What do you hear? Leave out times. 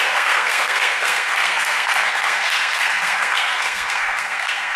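Audience applauding.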